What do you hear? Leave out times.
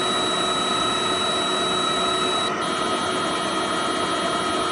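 Steady machine hum with several held whining tones from a PATHFAST immunoassay analyzer at work, drawing liquid up and down through its magnetic pipette tips.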